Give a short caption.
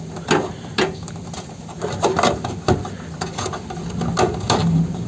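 Irregular clicks and taps of a RAM stick being pushed into a motherboard memory slot and hands handling parts inside a desktop PC case.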